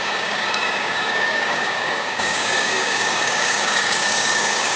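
Pork sizzling on a tabletop barbecue grill: a steady hiss that turns brighter about two seconds in, with a thin steady high tone running underneath.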